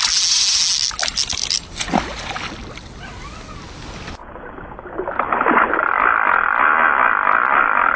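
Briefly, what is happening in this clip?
Spinning reel's drag buzzing as a hooked sea trout pulls line off against it.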